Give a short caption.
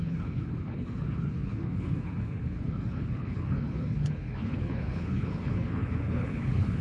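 Steady low rumble of city street traffic.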